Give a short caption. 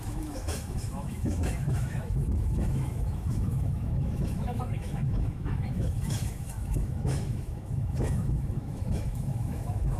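Hong Kong Peak Tram funicular car running on its rails, heard from inside the passenger cabin.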